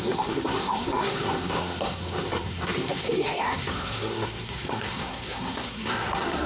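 Spatula scraping and knocking against a metal wok as rice is stirred into scrambled egg, with the sizzle of frying underneath.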